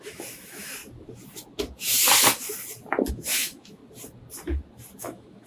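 Gloved hands rubbing and patting a padded fabric bow case: short brushing rustles, the loudest about two seconds in, with a few soft thumps.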